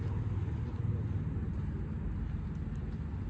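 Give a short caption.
A motor vehicle's engine running close by.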